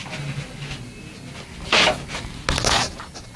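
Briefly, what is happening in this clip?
Irregular knocks and clicks of objects being handled.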